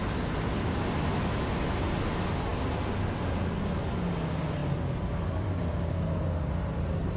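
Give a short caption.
Hypercar accelerating flat out from a standstill, heard from onboard.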